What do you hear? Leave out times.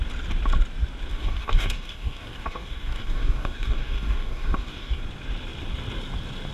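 Mountain bike riding fast over a wooden plank boardwalk: a steady low rumble from the tyres and the bike, with scattered sharp clicks and knocks as the bike rattles over the planks.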